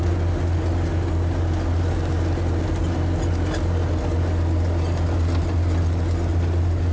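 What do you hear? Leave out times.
A vehicle engine's steady low drone, unchanging in pitch.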